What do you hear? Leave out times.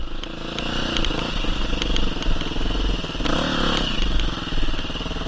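Enduro dirt bike engine revving up and down under load while climbing a rocky slope, heard from on the bike. A few sharp knocks are heard along the way.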